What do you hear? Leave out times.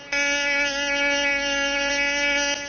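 Mosquito buzzing in a steady whine.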